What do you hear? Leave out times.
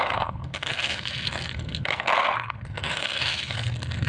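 Small hard toys clattering and clinking as they are handled, a steady run of short clicks and rattles.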